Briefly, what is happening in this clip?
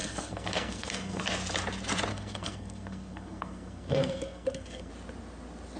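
Plastic clicks, taps and scrapes of a protein-powder scoop working in the tub and against a plastic shaker bottle, coming in three spells of quick rattling separated by quiet.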